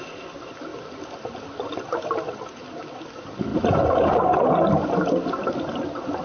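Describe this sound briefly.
Scuba diver breathing through a regulator underwater.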